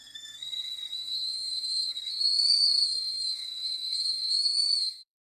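Tea kettle whistling at the boil: one high-pitched, slightly wavering whistle that grows louder in two steps, then cuts off suddenly about five seconds in.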